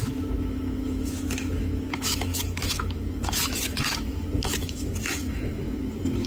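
Pokémon trading cards being slid and flipped against one another in the hand: a run of short papery rustles and snaps, most of them from a little before the middle to near the end, over a faint steady low hum.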